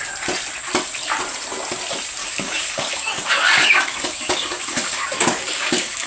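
A sow in a farrowing crate grunting in short, low grunts, about two a second, with a louder, rougher sound about three and a half seconds in.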